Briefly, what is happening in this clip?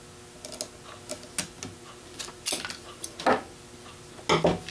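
Heavy kitchen shears cutting through a white two-prong extension cord: a run of sharp clicks and snips after a quiet start.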